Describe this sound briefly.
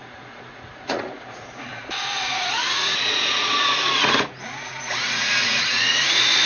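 Power drill with a driver bit running screws through the mounting feet of a contactor into an oak board.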